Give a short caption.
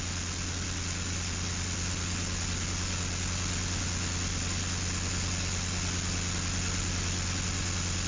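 Aircraft engine droning steadily in flight under heavy wind and propeller rush.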